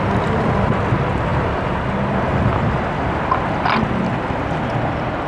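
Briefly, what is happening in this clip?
Boat engines running at low speed, a steady low drone under a wash of noise.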